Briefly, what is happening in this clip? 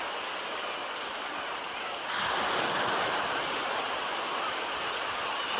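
Small sea waves breaking and washing up the sand at the water's edge.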